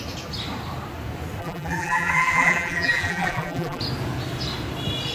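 A rooster crowing: one long call starting about two seconds in, over a steady low rumble, with short high bird chirps near the end.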